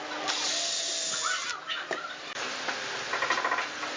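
Cordless drill driving a screw into a wooden tabletop board: one short run of motor whine lasting just over a second, cutting off sharply about one and a half seconds in, followed by light clicks.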